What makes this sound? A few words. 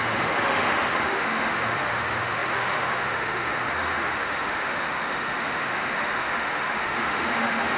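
chimney swift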